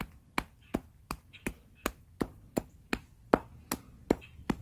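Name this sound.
stone hand axe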